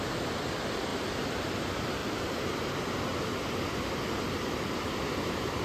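Steady rush of whitewater rapids over a rocky riverbed.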